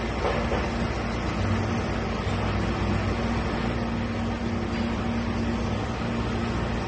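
CNC milling machine running a four-axis contouring cut: the spindle and end mill cutting a round workpiece turned by the rotary axis, with flood coolant splashing over it. A steady machine hum and hiss with no breaks.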